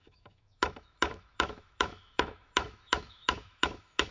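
Back of a hatchet hammering a small galvanized nail through a green ash shingle into a wooden pole batten. Two light taps, then about a second in a steady run of ten sharp blows, nearly three a second.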